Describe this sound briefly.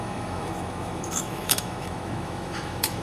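Small metal hand tools clinking.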